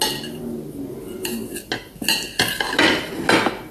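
Knife slicing an onion on a ceramic plate: the blade clicks sharply against the plate a number of times at uneven intervals, the loudest two clicks near the end.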